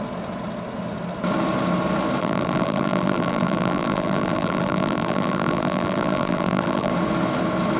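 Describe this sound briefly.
1989 Bridgeport Series 1 vertical milling machine running with a steady motor hum.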